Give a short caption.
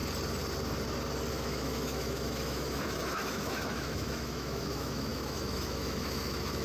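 SANY SY225 hydraulic excavator's diesel engine running steadily under load as its bucket digs and scrapes through a pile of broken quarry rock, with occasional knocks of stone. A deep low hum beneath it cuts off late on.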